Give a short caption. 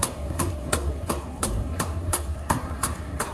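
A vehicle's flasher relay ticking steadily, faint.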